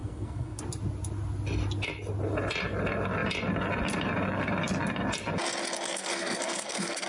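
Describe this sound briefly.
Glass marbles rolling down the S-shaped grooves of a wooden marble-run track.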